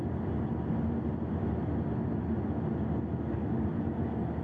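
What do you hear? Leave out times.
Cabin noise inside a LiAZ 6213.65 city bus cruising at highway speed: a steady engine drone mixed with road and tyre noise.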